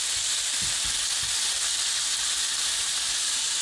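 Pieces of chicken frying in a hot pan: a steady sizzling hiss, with a few soft knocks in the first second and a half as pieces go into the pan.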